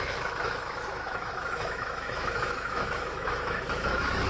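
Kia Sorento SUV's engine running at low speed as it crawls through a muddy puddle, its low rumble growing louder near the end as it comes close.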